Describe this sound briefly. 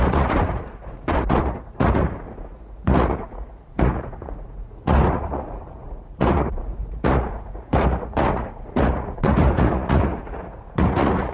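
Heavy, irregular gunfire.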